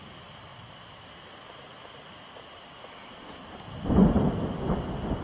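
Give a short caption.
Night insects, likely crickets, chirp in a steady high pulsing trill.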